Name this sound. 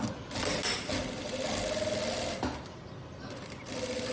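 sewing machine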